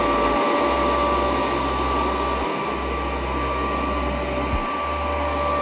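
Proscenic 790T robot vacuum running on carpet: a steady whir with a steady high whine. It gets a little quieter as the robot moves away across the floor.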